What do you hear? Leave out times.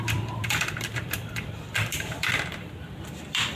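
Irregular light clicks and snips of two pairs of pliers working electrical wires at a plastic junction box.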